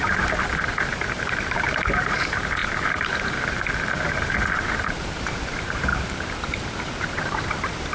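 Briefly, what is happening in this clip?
Water lapping and trickling against a kayak's hull as it is paddled, with many small splashes and drips.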